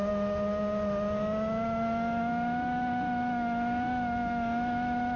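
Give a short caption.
Brushless motors and propellers of a five-inch FPV freestyle quadcopter whining steadily in flight, heard through the GoPro mounted on it, over low wind rumble.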